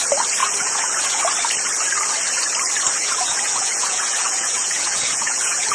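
Small stream trickling steadily, with a steady high-pitched hiss over it.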